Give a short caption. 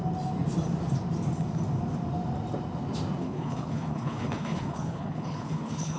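GVB Amsterdam tram running along its tracks, heard from on board: a steady low rumble of wheels and running gear with a faint steady whine.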